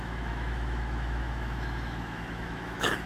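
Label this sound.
diesel train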